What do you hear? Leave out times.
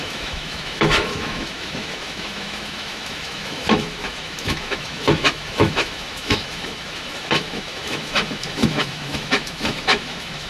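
Kitchen knife chopping tomatoes on a plastic cutting board.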